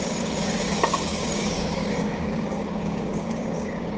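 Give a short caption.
Kubota D850 three-cylinder diesel engine running steadily.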